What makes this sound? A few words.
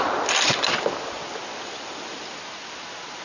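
rifle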